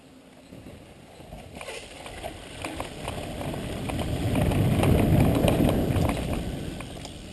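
Mountain bike rolling fast downhill over a dirt trail and a bridge, with tyre rumble, small rattles and wind buffeting the bike-mounted camera's microphone; the rumble builds to a peak about halfway through and eases off near the end.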